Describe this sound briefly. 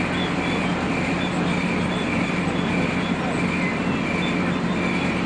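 Marion Model 21 electric shovel's motor-generator set, an electric motor coupled to a generator, running steadily with a continuous hum and a high whine on top.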